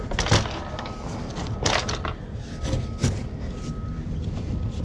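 Handling noise from a van's plastic interior door panel and its wiring being worked by hand: rustling with a few sharp knocks and clicks, the loudest about half a second and two seconds in.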